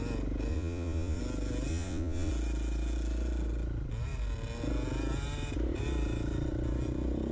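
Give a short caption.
Dirt bike engine running, its pitch rising and falling as the throttle is opened and closed.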